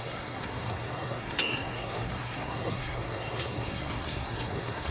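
Crickets chirring faintly and steadily in the background, with a few soft clicks and one brief high squeak about one and a half seconds in.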